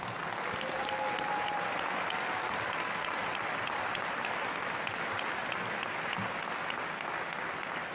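Crowd applauding in a large hall, swelling at the start. One clapper close to the microphone claps steadily, about four claps a second, above the rest.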